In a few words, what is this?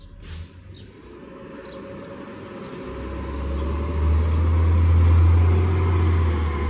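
bus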